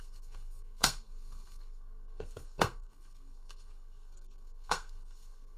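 Three sharp snapping clicks about two seconds apart, with a few lighter ticks just before the second, from trading cards and foil packs being handled during a pack opening, over a faint steady hum.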